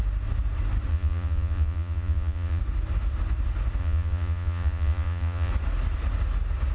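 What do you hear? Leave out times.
Subaru WRX's flat-four engine and road noise while driving, a heavy steady low rumble.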